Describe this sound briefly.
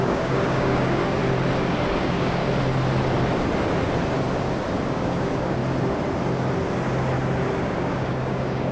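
Surf from a rough sea breaking on a sandy beach: a steady rush of breaking waves and wind.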